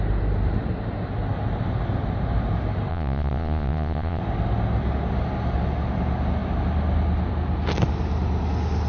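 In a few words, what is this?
diesel locomotive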